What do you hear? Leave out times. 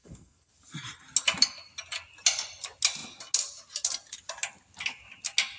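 Hand ratchet clicking in quick runs as cylinder head bolts are backed out of a 5.7 Hemi V8, with a few louder knocks of the tools against metal.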